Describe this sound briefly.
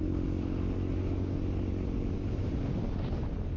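Suzuki DR200's single-cylinder four-stroke engine running at a steady trail speed, heard from on the bike.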